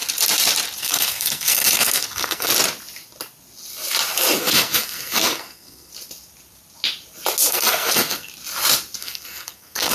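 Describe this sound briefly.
Clear plastic bag crinkling and rustling in irregular bursts with short pauses between them as it is handled.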